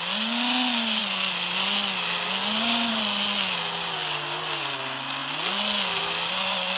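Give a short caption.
A small drone's electric motors and propellers buzzing, heard from its own onboard camera.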